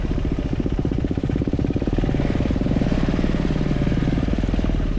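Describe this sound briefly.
KTM 390 Adventure's single-cylinder engine running at low speed on a dirt track. The revs rise and fall several times with the throttle.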